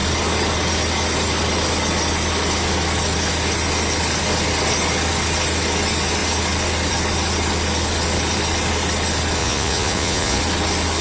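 Truck-mounted down-the-hole (DTH) drilling rig running while drilling: a loud, steady mechanical din with a deep hum underneath and compressed air blowing rock dust out of the borehole.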